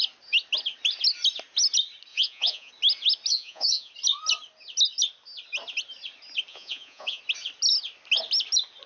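Wet baby chicken chick peeping loudly and without pause, several short high-pitched peeps a second, typical of a chilled, distressed chick.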